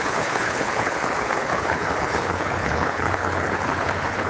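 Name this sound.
rain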